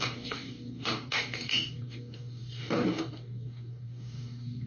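A few sharp clicks and knocks from a plastic water bottle being handled at a bathroom sink, the loudest about three seconds in, over a steady low hum.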